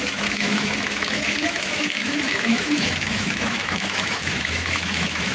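Heavy rain falling steadily on a paved street, a dense even hiss of drops. A low rumble comes in underneath about halfway through.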